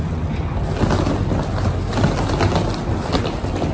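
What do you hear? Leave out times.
Footsteps on stone paving over a steady low background hum.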